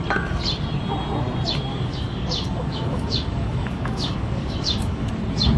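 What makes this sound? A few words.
bird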